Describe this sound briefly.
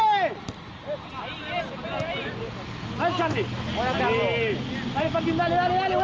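Players' voices shouting and calling out across the pitch during football play.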